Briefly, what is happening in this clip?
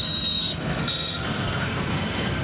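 Dense, congested city traffic heard from inside an open auto-rickshaw: motorcycle, car and rickshaw engines running together in a steady din. Short horn toots come again and again throughout, sometimes several overlapping.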